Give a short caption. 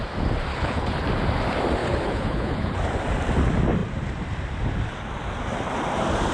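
Whitewater rapids of a river in high flood rushing and splashing around the bow of a kayak, with wind buffeting the camera microphone.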